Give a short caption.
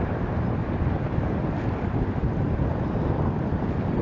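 Steady wind noise on a bicycle-mounted Sony Action Camera's microphone while riding, a constant deep rush with no break.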